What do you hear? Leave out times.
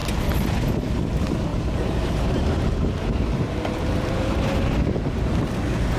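Car engine and road rumble heard from inside the cabin as the car drives along a rough dirt lane, with occasional clicks and rattles.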